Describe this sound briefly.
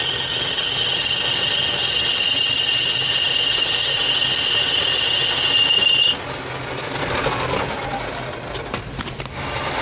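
Lathe running steadily while a cutting tool skims the face of a car brake disc.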